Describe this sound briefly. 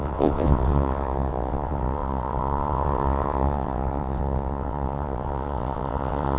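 Steady rumble of wind and road noise while riding a Hiboy S2 Pro electric kick scooter.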